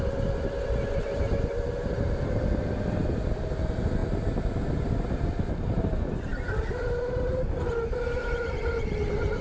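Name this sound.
go-kart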